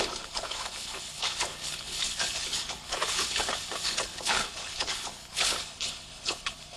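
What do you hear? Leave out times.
Bamboo stems being chopped by hand.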